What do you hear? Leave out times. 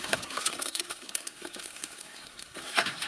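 Crucian carp sliding out of a metal basin into a metal bucket: a fast, irregular patter of wet slaps and small knocks against the metal.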